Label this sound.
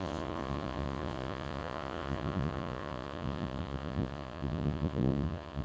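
train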